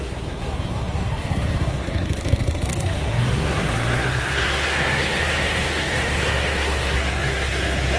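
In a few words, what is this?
lawn tractor engine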